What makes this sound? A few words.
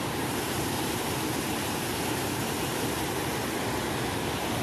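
weir water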